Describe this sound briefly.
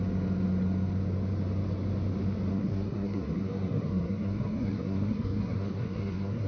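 Rice combine harvester running steadily, its engine a low, even drone that holds one speed throughout.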